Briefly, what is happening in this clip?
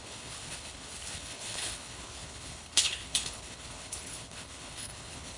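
Handling noise as disposable gloves are pulled off and a small watch screwdriver is handled.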